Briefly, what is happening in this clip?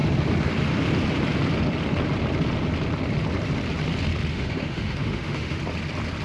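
Steady road and wind noise from a Honda Civic driving on a snow-covered, wet road: an even hiss over a low rumble.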